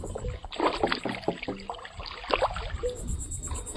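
Water splashing and sloshing around a fishing paddleboard, with scattered knocks and clicks of gear bumping on the board while a hooked snook is fought at the side.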